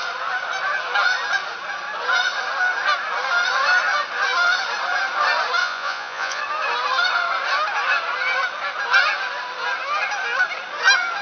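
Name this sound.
geese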